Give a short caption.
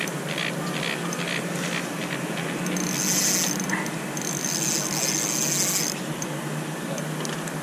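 Fishing reel clicking and buzzing in short spells while a hooked trout is played on a bent rod.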